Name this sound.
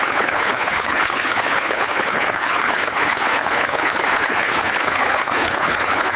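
applause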